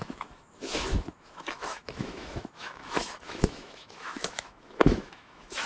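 Footsteps crunching through deep snow at a walking pace, a step or two a second, some crunches sharper and louder than others.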